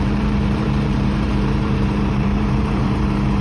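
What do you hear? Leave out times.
A combination sewer-cleaning vacuum truck standing with its machinery running: a constant, unchanging hum of several low pitches.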